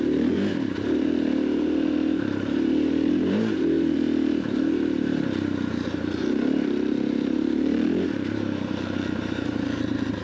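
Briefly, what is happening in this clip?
KTM 500 EXC enduro dirt bike's single-cylinder four-stroke engine running under the rider's throttle.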